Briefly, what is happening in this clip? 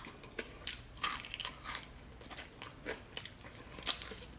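Close-up chewing and crunching of crispy Shake & Bake oven-baked chicken, with bites into the crispy coating and wet mouth sounds in a steady stream of short crackly clicks.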